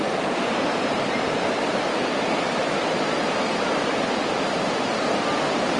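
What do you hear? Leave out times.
Sea surf washing steadily onto the beach, a continuous rushing noise with no distinct breaks.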